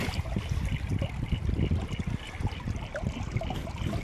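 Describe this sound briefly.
Creek water rushing and splashing through an aluminium gold sluice fitted with a dream mat, close to the microphone, with a heavy low rumble.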